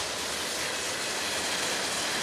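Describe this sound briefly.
Freight train cars rolling past close by: steady, unbroken noise of steel wheels on the rails.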